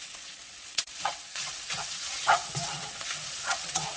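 Seaweed stems stir-fried in oil in a stainless-steel wok, sizzling steadily on low heat now that their water has cooked off, while a spatula scrapes and knocks against the pan about twice a second, with a sharp click about half a second in.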